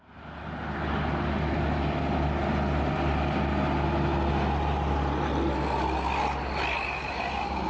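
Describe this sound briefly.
Highway traffic: heavy trucks, buses and motorcycles passing close by with their engines running.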